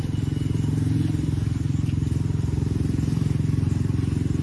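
A motorcycle engine idling steadily with a fast, even beat.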